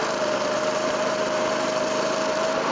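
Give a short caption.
Thermal Arc Raider 10000 Pro engine-driven welder-generator running steadily, its tone dipping and breaking now and then.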